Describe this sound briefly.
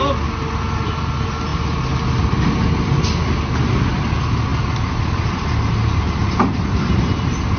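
Steady engine rumble and road traffic noise heard from a vehicle moving through traffic, with trucks and cars passing.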